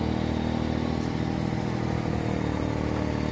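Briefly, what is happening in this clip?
KingKong Fly Egg 130 micro racing quadcopter in flight, its four 1105 brushless motors and propellers giving a steady buzz.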